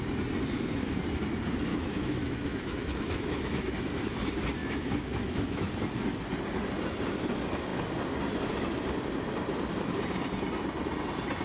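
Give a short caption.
Covered hopper and tank cars of a freight train rolling past at speed: a steady, loud rumble of steel wheels on rail, with runs of rapid clacking as the wheels pass over rail joints.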